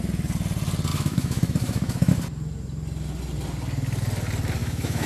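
A small engine running steadily with a fast, even beat.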